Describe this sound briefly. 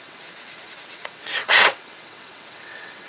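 A hobby file or sanding stick rasping on a plastic kit part in runs of quick, short strokes, cleaning off a moulding seam line.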